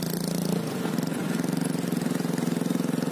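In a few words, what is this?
motorcycle engine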